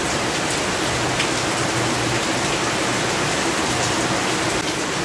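Steady rain falling: an even hiss with a few faint drop ticks.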